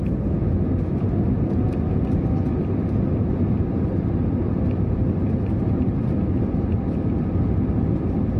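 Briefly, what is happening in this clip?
Airliner cabin during landing.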